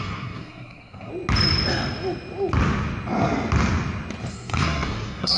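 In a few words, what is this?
basketball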